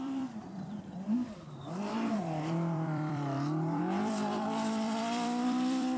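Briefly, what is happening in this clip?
Rally car engines at high revs on a gravel stage, one car after another with abrupt cuts between them.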